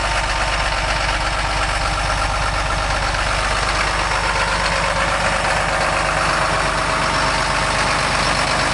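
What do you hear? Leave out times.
John Deere 8100 tractor's six-cylinder diesel engine running steadily, heard from inside its cab.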